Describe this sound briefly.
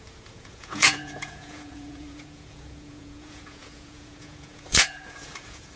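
Tabs of a Tannus airless tire being pushed with a tire tool and snapping into the rim of a 16-inch bicycle wheel.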